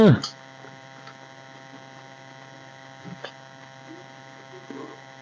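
A steady electrical mains hum. Near the start it is broken by one loud, short vocal sound from a person, under a second long, with its pitch falling at the end. A faint click comes a little before three and a half seconds in.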